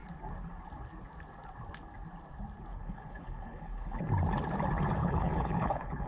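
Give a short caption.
Scuba diver breathing through a regulator underwater.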